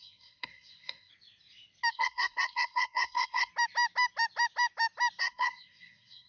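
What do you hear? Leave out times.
Indian ringneck parrot calling.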